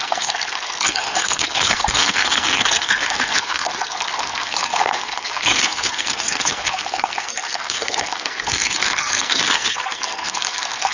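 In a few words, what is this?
gold pan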